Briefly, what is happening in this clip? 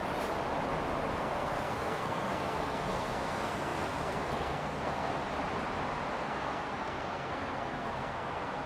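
Steady city traffic noise from cars and vans on an elevated expressway: an even, continuous hum with no single vehicle standing out.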